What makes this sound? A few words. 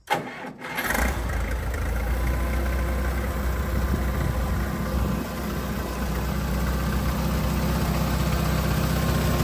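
tractor engine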